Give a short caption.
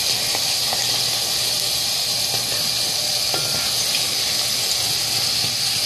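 Oliebollen batter balls deep-frying in a pot of hot oil.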